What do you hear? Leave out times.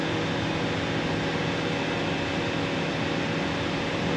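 Haas VM3 CNC vertical machining center running with its spindle at a steady speed: a constant whine of several held tones over machine hum.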